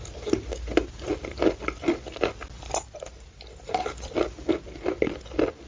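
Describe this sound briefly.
Close-up wet chewing and biting of paste-coated chalk: soft crunches and squishy, sticky mouth sounds in quick succession, with a couple of short pauses.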